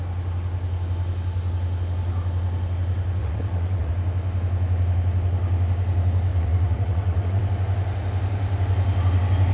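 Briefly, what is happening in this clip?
An HŽ 2063-series diesel locomotive's engine working hard as it accelerates a loaded freight train.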